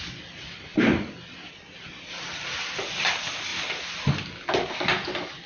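Workshop knocks and clunks of tools and parts being handled: one loud knock about a second in, then a few smaller ones bunched near the end.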